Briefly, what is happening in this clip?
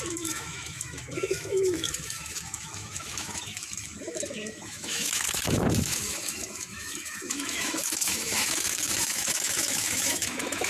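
Domestic high-flying pigeons cooing over and over in their loft.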